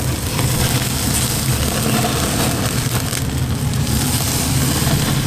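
Beef burger patties sizzling over direct heat on a charcoal grill: a steady hiss of cooking fat with scattered sharp crackles and pops.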